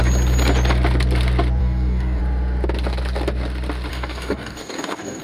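A log cracking and splintering under a hydraulic wood-processing machine: a rapid run of sharp cracks over a steady low hum that dies away about four and a half seconds in. A brief high squeak comes near the start and again near the end.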